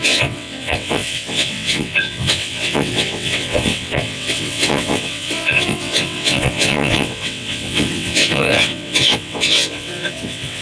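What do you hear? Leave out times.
A spatula stirring and scraping potato mash as it fries in oil in a black kadai, with many quick knocks and scrapes against the pan over a steady sizzle.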